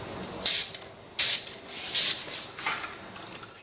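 Hand-held plastic spray bottle misting a houseplant's leaves: three short sprays about three-quarters of a second apart, then a fainter fourth.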